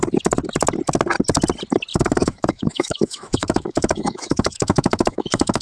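Rubber mallet hammering a wooden block set against a fuel pump lock ring, driving the ring round to tighten it on the fuel tank. Rapid hollow knocks, several a second, in bursts with short pauses.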